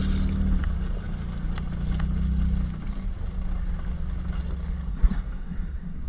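Four-wheel-drive truck engine running steadily at low speed, heard from inside the cab as it crawls over a stony beach, with a few faint clicks.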